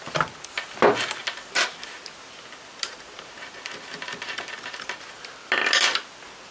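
Small clicks and knocks of hard plastic parts and cable connectors being handled inside an opened speaker dock, the sharpest about a second in. A faint light scratching in the middle fits a pencil marking the cables, and a short rustling burst comes about five and a half seconds in.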